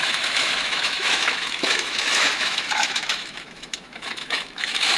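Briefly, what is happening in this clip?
Woven plastic sack and plastic sheeting rustling and crinkling as they are handled, with crunching and scraping of broken debris being pulled out of a concrete tomb niche.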